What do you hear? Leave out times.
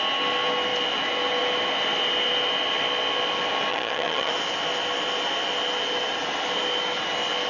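Twin-screw extruder pelletizing line running: a steady, loud machine drone with a high, steady whine over it.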